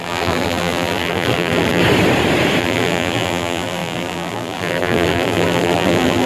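Sea waves breaking on a sandy shore, the surf swelling twice: about half a second in and again about five seconds in.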